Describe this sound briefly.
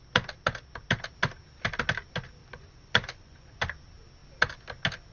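Computer keyboard being typed on in irregular bursts of keystrokes with short pauses between them, as code is entered.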